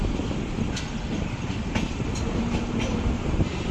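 Moving Indian Railways passenger train heard from an open coach door: a steady low rumble with a few sharp clacks from the wheels on the track, roughly once a second.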